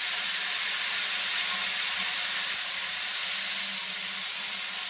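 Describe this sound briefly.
Electric power tool running steadily against metal.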